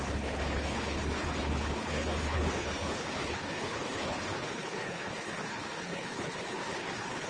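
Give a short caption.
A-10 Thunderbolt II's turbofan engines running steadily.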